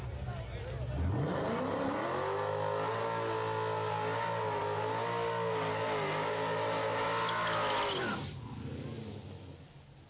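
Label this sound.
car engine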